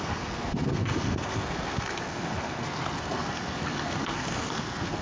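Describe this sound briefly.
Wind buffeting a microphone over open water: a steady, uneven rumble with a few brief sharp sounds.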